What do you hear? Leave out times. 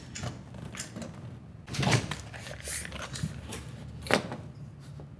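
Scattered light clicks, taps and scrapes of a tape measure and pencil being handled against a plasterboard wall while marking out a measurement.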